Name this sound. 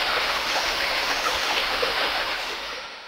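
stream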